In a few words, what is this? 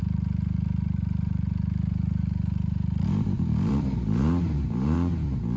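motorcycle exhaust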